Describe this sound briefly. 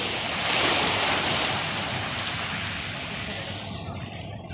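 Small waves washing up a sandy shore.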